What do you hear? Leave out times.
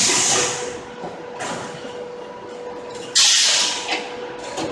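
Concrete block line's stacker gripper working.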